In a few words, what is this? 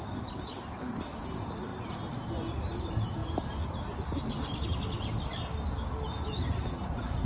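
bird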